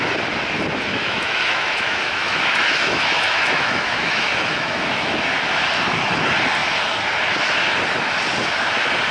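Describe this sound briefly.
Boeing 737-800's CFM56-7B turbofan engines running at taxi power, a steady jet whine and rush as the airliner rolls along the taxiway.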